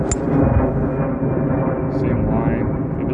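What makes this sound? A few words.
golf club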